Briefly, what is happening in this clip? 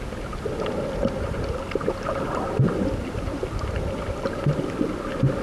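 Muffled underwater sound picked up by a camera held below the surface: water gurgling and moving around the camera, with a faint steady hum and many irregular soft knocks.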